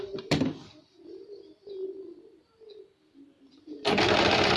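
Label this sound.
sewing machine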